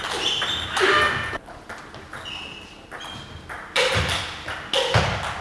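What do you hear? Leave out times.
Table tennis play: a celluloid ball being struck by bats and bouncing on the table, sharp clicks in quick, uneven succession, with a couple of short squeaks.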